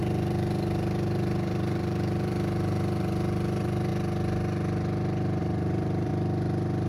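Engine of a small outrigger fishing boat running steadily under way, an even drone that holds the same speed throughout.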